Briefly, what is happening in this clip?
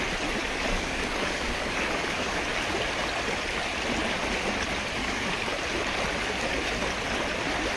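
Steady rain falling onto lake water, an even hiss that holds without a break.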